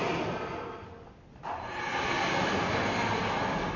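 Sliding chalkboard panels being moved along their runners: two rumbling runs, the first ending about a second in and the second starting about one and a half seconds in and running longer.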